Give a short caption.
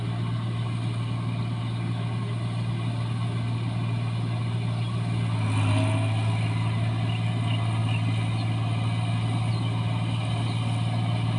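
New Holland 1545 tracked rice combine harvester running steadily as it harvests, a continuous engine drone with a strong low hum.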